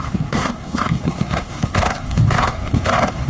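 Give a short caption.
Horse cantering on soft arena footing.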